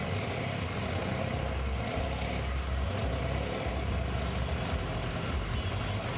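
Heavy truck engine running as a lifted Ford F-250 Super Duty on tractor tires pushes through deep water, with a steady rush of churned water. The low rumble gets stronger about one and a half seconds in.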